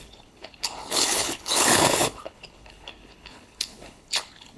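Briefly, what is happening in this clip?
A person slurping rice noodles from a bowl.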